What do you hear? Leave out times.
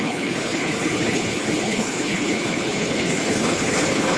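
Automatic car wash heard from inside the car: water jets and spinning cloth brushes working over the body in a steady rushing noise.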